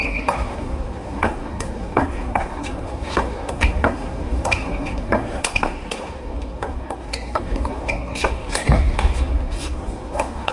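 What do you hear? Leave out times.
Table tennis rallies.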